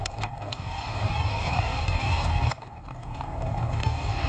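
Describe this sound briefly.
Bicycle rolling over brick pavement: a steady rumble from the tyres with frequent rattling clicks from the bike jolting over the bricks.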